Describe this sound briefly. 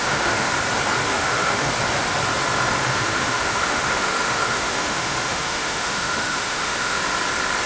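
Wind rushing over an action camera's microphone on a moving Suzuki GSX 150 motorcycle, with the bike's single-cylinder engine running underneath.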